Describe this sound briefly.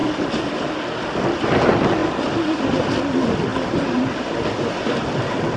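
Strong wind buffeting the microphone over choppy water, with waves slapping and washing against a concrete embankment.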